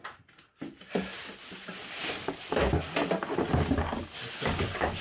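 Rustling and knocking of packaging being handled during unboxing, starting about half a second in, with a few sharper knocks.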